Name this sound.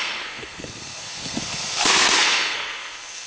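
machine gun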